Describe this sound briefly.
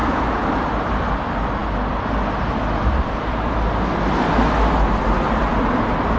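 Town street ambience with road traffic.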